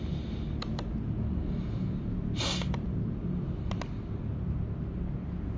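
Steady low hum and rumble of background noise, with a few faint clicks and one short breathy hiss about halfway through.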